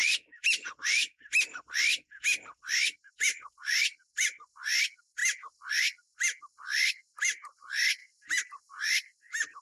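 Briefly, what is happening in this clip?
Taiwan bamboo partridge calling.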